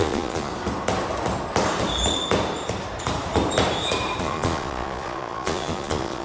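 Boxing gloves punching a hanging heavy bag: a quick, uneven series of thuds, about two to three a second.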